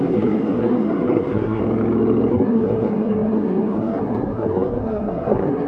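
Engine of a Ram 1500 pickup running close by, a steady low pitched hum that fades after about four seconds.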